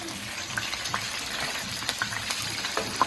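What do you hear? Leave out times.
Tiger shrimp frying in hot oil in a pan: a steady sizzle with scattered sharp pops of spitting oil.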